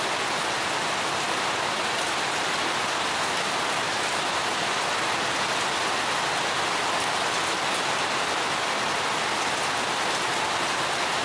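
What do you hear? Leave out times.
Steady rain falling on garden plants: an even, unbroken hiss with a few sharper drops standing out.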